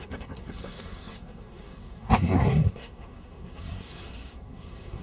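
Dogs panting in quick rhythmic breaths during rough play, with one short, louder dog grunt about two and a half seconds in.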